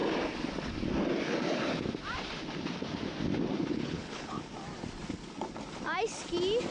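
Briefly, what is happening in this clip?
Snowboard sliding and scraping over packed snow, with wind on the microphone; the noise rises and falls in level through the run.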